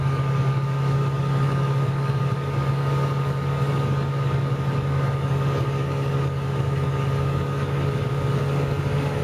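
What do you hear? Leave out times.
Snowmobile engine running along a trail.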